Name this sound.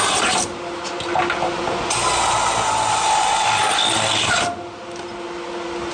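drill, hammer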